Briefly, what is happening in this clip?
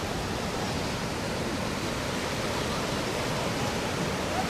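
Ocean surf breaking and washing up a sandy beach.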